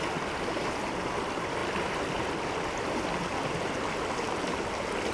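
Steady rush of a flowing mountain stream.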